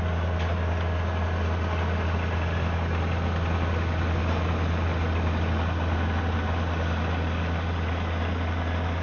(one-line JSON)
{"title": "Am Treptower Park, Berlin - factory premises between S-Bahn tracks", "date": "2013-05-17 14:40:00", "description": "self-driving mobile crane vehicle moves on a low-loader\n(SD702, Audio technica BP4025)", "latitude": "52.49", "longitude": "13.46", "altitude": "38", "timezone": "Europe/Berlin"}